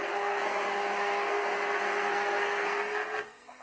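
Hand-held immersion blender motor running steadily with its blade in chocolate ganache, blending it into a smooth emulsion. The motor is switched off about three seconds in and winds down briefly.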